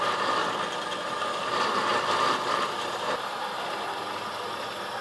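Vertical bandsaw running, its blade cutting through a cast copper runner to free the soft-jaw castings. The steady cutting noise quietens about three and a half seconds in.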